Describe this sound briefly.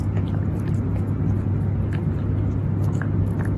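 Italian greyhound puppy chewing and gnawing a dental chew, with many small irregular crunchy clicks from its teeth over a steady low hum.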